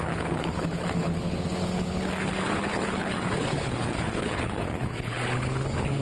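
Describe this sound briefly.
DJI Phantom 1 quadcopter's electric motors and propellers buzzing, heard from the onboard camera: a steady hum whose pitch drops and rises a few times as the motors change speed, with a few bursts of rushing wind noise.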